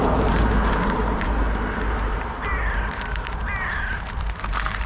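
A bird calls twice, about two and a half and three and a half seconds in, each a short call falling in pitch, over a steady hiss of wind or lapping water. A few crunching footsteps on the shore come near the end.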